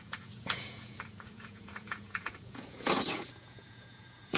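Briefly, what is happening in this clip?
Transmission fluid drain plug being worked loose by hand, with small clicks and rubs.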